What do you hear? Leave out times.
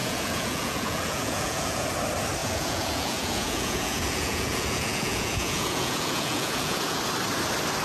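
River water rushing over rocks, a steady noise that grows gradually louder.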